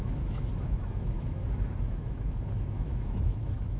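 Low, steady rumble of a car driving, heard from inside the cabin through a dashcam.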